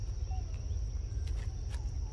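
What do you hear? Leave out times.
Steady high-pitched insect drone, with many short chirping calls and scattered sharp clicks over a low rumble.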